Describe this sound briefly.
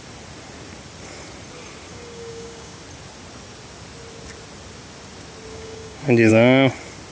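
A steady, high-pitched insect trill, pulsing rapidly and without a break, like a cricket or cicada chorus.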